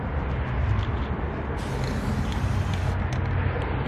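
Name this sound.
spray paint can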